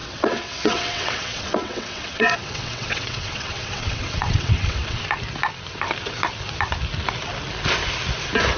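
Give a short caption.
Wooden spatula stir-frying shrimp and egg in a large metal wok, over a steady sizzle; the spatula knocks against the wok again and again at irregular intervals, each knock making the metal ring briefly.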